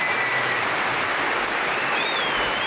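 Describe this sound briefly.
Small garden waterfall pouring over a rock face: a steady rush of falling water. A few short, gliding bird whistles sound over it.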